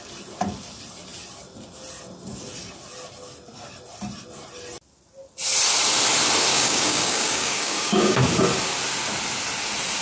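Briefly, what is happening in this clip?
Flour sizzling in hot oil in a nonstick pan while a whisk stirs it, with scattered knocks of the whisk on the pan.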